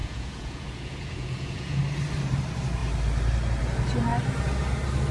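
A car engine idling: a low steady rumble that grows louder about two and a half seconds in.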